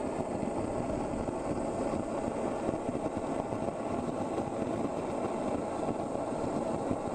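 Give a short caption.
A steady, even mechanical roar with no clear beat, unchanged throughout.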